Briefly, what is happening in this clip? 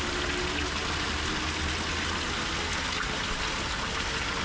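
Water pouring steadily from a row of carved stone-head spouts into a shallow pool, an even splashing over a low steady rumble.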